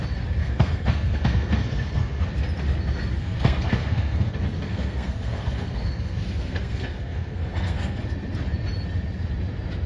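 Railroad tank cars of a freight train rolling past: a steady low rumble of steel wheels on rail, broken by irregular clacks as wheels cross rail joints, with a faint high wheel squeal.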